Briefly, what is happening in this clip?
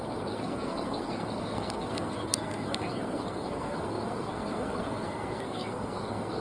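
Steady outdoor wash of the flowing river and light rain.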